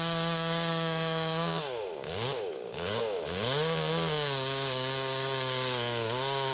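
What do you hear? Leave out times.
Farmertec Holzfforma two-stroke chainsaw cutting through a large, dry hardwood log at full throttle.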